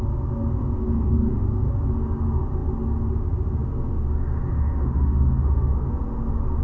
Molėtai, Lithuania, a sculpture
metallic sculpture of a fish on a bank. geophone recording: town in low frequencies
Utenos apskritis, Lietuva, 24 June